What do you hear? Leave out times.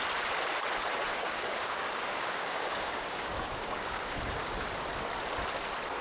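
Steady wash of shallow water and small waves on a sandy shore.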